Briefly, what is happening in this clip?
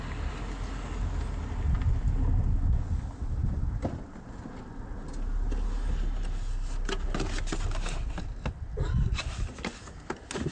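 Handling noise from unpacking a new engine air filter from its cardboard box: a busy run of clicks, rustles and knocks.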